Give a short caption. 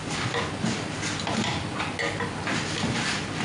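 A thin wooden stirrer scraping and clicking against the inside of a small saucepan as a melted beeswax mixture is stirred.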